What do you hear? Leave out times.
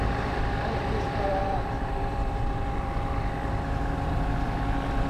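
An engine running steadily with a low rumble and a steady hum.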